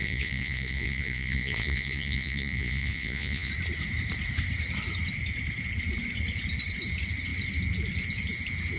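Steady chorus of night insects such as crickets, shrilling continuously at a couple of high pitches, with a low rumble underneath.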